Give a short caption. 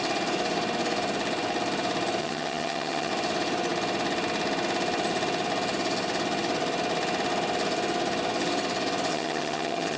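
Steady whirring and rapid clatter of a running 8mm film projector mechanism, unchanging throughout.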